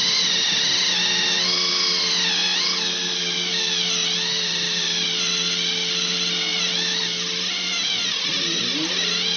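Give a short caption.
Electric drill spinning a diamond core hole saw into a wooden board, the motor whining steadily under load.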